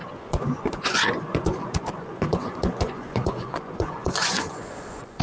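Stylus tapping and scratching on a touchscreen during handwriting: a string of irregular light taps, with two short scratchy strokes.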